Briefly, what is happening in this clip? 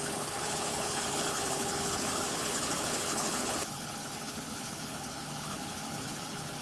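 Combine harvester running as it cuts barley: a steady mechanical drone with a held whine that wavers slightly.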